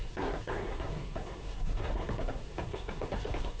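Light scratching and rustling from fingers and thread as craft fur is spread over a lure head and wrapped down with tying thread in a vise: a run of small quick clicks and rustles.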